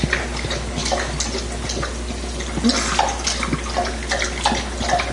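Saint Bernard puppy lapping water from a stainless steel bowl: irregular wet slurps and splashes of the tongue in the water.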